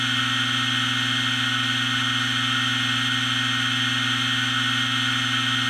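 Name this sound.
mill spindle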